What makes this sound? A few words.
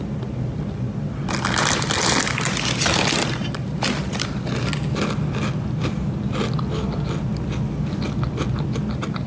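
chewing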